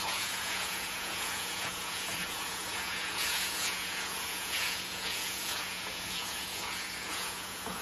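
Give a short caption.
Ground beef sizzling in a cast-iron skillet, with a spatula repeatedly scraping and stirring the meat against the pan.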